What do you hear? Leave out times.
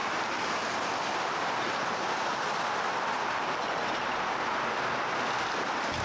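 Road traffic driving over a railroad level crossing: a steady noise of tyres and engines from passing cars and trucks.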